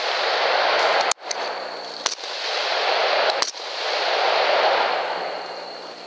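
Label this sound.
gunshot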